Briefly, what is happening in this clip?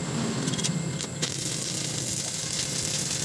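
Stick welding on a steel pipe: a few sharp ticks as the electrode is struck.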